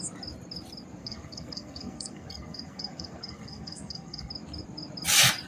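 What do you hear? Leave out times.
Crickets chirping in a fast, even, continuous pulse.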